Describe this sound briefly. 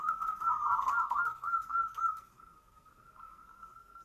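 Zebra dove (perkutut) singing.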